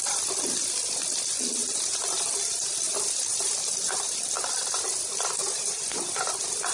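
Sliced onions sizzling in hot oil with cumin seeds, a steady loud hiss of frying. A metal spatula stirs and scrapes the pan now and then.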